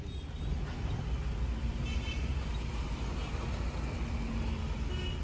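Steady low rumble of engine and road noise inside a moving taxi in city traffic.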